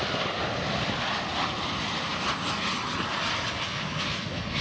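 Jet engines of a Boeing 737 airliner on final approach to land, passing low overhead as a steady, loud rushing noise.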